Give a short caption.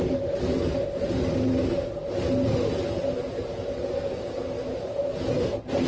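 Cordless drill with a 3/8-inch bit boring through the fiberglass bulwark of a model ship hull, widening a pilot hole. The motor runs steadily with the bit grinding through, stops and restarts briefly a few times.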